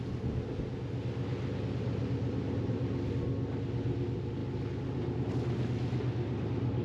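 A fishing boat's engine running steadily while under way, over the rushing wash of the wake and rough sea.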